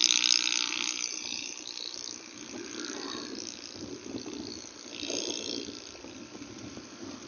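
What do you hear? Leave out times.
A small motorcycle's engine running as it rides along a road, heard from the handlebars with an uneven, pulsing sound.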